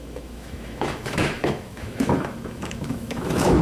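Stainless-steel refrigerator being handled: a few knocks and clicks from the door and shelves, then the bottom freezer drawer sliding open near the end.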